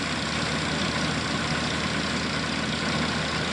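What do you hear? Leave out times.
Surjeet paddy thresher at work, powered by a Massey Ferguson 1035 DI diesel tractor: a steady engine drone under the loud, even rush of the threshing drum and fan blowing out straw and chaff.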